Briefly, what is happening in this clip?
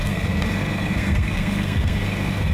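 A steady low mechanical hum runs under the scene, unchanged throughout, with a few faint ticks over it.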